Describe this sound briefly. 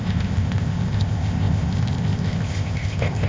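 Birds calling over and over above a steady low hum that slowly grows louder.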